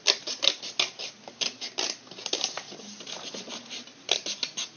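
Scissors cutting paper: a run of quick, sharp snips, several a second, easing off briefly about three seconds in and then picking up again.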